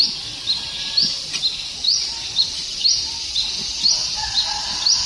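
A bird repeating a two-note call about once a second: a short rising chirp followed by a lower, shorter note. A steady high hiss runs underneath.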